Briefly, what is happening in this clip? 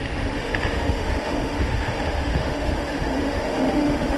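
Mountain bike riding over a rough dirt road: wind buffeting the camera microphone and tyres rolling and crunching on gravel, with the bike rattling. It is a steady, dense rumble throughout.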